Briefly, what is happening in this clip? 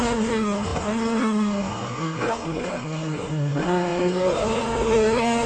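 Abarth 2000 Sport Prototipo's four-cylinder racing engine heard from the open cockpit at full hillclimb pace.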